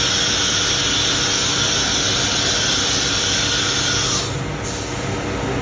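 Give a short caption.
CNC router spindle running and its bit cutting wood.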